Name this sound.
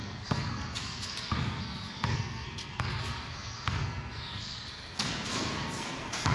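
basketball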